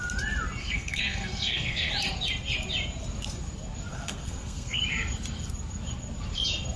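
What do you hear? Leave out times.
Songbirds calling outdoors.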